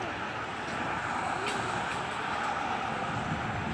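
Steady noise of freeway traffic passing close by.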